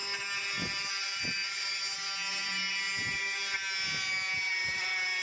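Benchtop table saw running with a steady whine while a wooden plank is fed through it, with a few dull knocks as the wood shifts on the saw table.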